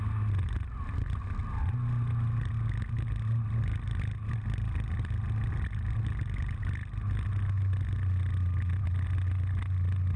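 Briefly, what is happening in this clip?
Yamaha FJR motorcycle's inline-four engine running at road speed, its note easing off and picking up again a few times, with wind noise. Over it runs a constant rapid clicking from the GoPro rattling in its loose front-fairing mount.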